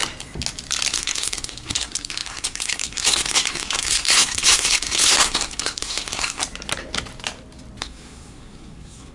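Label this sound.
card pack wrapper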